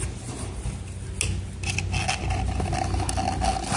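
Small screwdriver scraping and clicking against the pleated metal mesh of a K&P reusable oil filter element, working off caked engine sludge, with one sharp metallic click about one and a half seconds in.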